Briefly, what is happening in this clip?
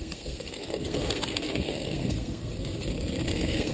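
Mountain bike riding fast down a dirt and gravel trail: tyres rolling and crunching over the ground, the bike rattling and knocking over bumps, and wind buffeting the microphone.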